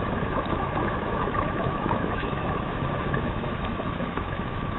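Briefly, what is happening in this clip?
Steady muffled underwater rumble and hiss recorded through a camera housing.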